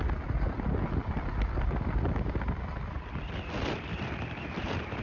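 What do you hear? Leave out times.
Strong wind buffeting the microphone.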